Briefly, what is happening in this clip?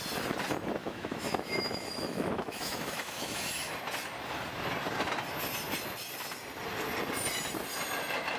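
Freight cars of an intermodal train loaded with highway trailers rolling past at speed: a steady rumble and clatter of steel wheels on the rails, broken by short high-pitched wheel squeals.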